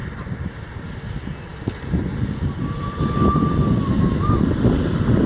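Low rumble of a car passing on the road beside a slowly rolling narrow-gauge steam locomotive, swelling from about halfway through. A thin steady squeal sounds for about two seconds near the middle.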